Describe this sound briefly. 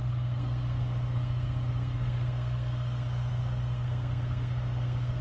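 Diesel engines of two excavators, a JCB and a Tata Hitachi, running steadily while they dig in thick mud: a loud, even, low drone.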